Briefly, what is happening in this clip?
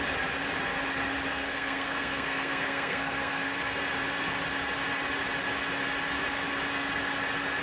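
Nutribullet blender cup knocked into place on the base.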